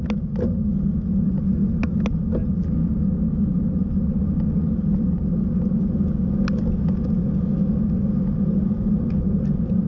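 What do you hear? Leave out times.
Steady low rumble of wind buffeting on a bike-mounted action camera's microphone and road-bike tyres rolling on asphalt while riding at speed.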